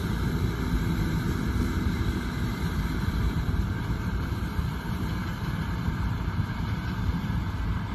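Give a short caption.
Volvo 12-wheeler tipper truck's diesel engine running steadily as it drives slowly, with a steady hiss over it from the water spraying out of its rear.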